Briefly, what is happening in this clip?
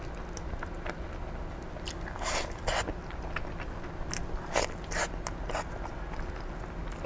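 Close-up eating sounds of a soft crepe towel roll filled with cream and fruit: bites and chewing with small sticky clicks.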